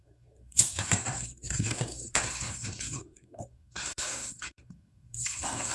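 Wet squelching and slapping as raw meat pieces on the bone are pressed and turned by hand in a bowl of oil-and-spice marinade. It comes in irregular bursts, with a short lull about two-thirds of the way through.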